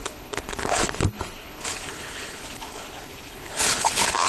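Handling noises as a fishing line is hauled in by hand: scattered clicks and knocks, a sharp knock about a second in, then a burst of rustling and scuffling near the end.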